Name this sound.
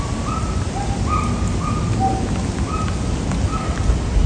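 bird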